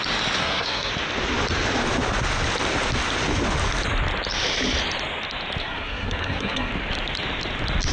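Heavy rain coming down in a downpour: a steady hiss with many sharp individual drop hits close by.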